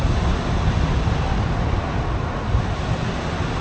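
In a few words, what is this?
wind noise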